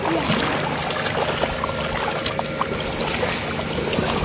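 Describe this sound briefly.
Shallow muddy water splashing and sloshing irregularly as a boy crawls and wades through it, grabbing at a carp by hand.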